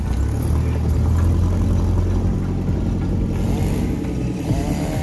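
JCB 3CX backhoe loader's diesel engine running steadily as the machine works its front loader bucket into brush and undergrowth.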